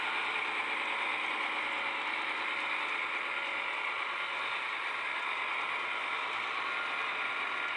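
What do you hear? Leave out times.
Model train of CSX GE AC6000CW diesel locomotives pulling intermodal container cars, running steadily across a model bridge.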